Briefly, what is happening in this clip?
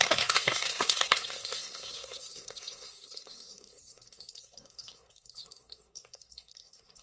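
Liquid powdered-egg mixture hitting a hot cast iron skillet.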